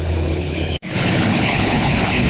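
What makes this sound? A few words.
truck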